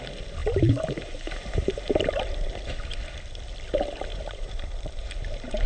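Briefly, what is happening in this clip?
Water sloshing and gurgling, heard muffled through a camera held underwater.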